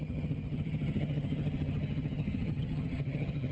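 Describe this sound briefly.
Suzuki DR-Z400 supermoto's single-cylinder four-stroke engine running at low revs, a steady rapid train of firing pulses as the bike rolls slowly.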